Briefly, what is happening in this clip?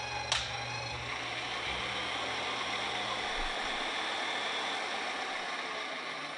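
Magnetic drill press running, an annular cutter boring a bolt hole through a steel truck frame rail.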